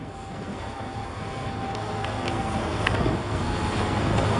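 Low steady rumble of boat engines on the water, growing slightly louder, with wind blowing on the microphone.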